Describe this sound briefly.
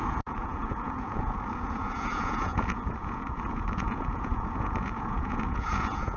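Wind rushing over the microphone of a bike-mounted camera on a moving road bike, a steady low rumble mixed with tyre and road noise.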